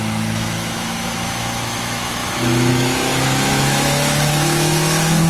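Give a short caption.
Turbocharged Honda B-series four-cylinder with a Precision 62 mm turbo running on a chassis dyno.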